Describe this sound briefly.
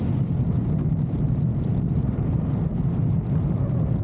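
Motorcycle engine running under way, with a steady rushing noise.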